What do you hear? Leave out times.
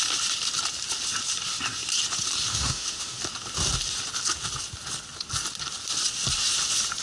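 Fabric rustling and scraping as gaiters are pulled up and fastened over boots, with scattered clicks and several low thumps. A campfire crackles alongside.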